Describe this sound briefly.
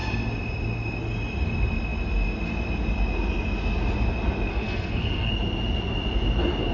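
New York City subway train running through the station, its wheels and running gear rumbling under a sustained high-pitched squeal that shifts pitch a few times.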